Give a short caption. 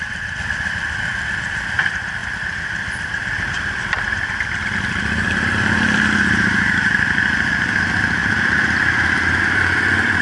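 Motorcycle engine running under way, with a steady high-pitched whine throughout.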